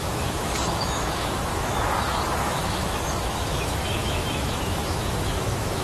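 Outdoor ambience: a steady low rumble and hiss, with faint, brief chirps of small birds a few times.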